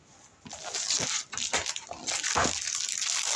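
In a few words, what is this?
handling noise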